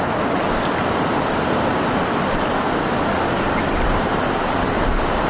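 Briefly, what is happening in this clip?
Steady, even rushing noise.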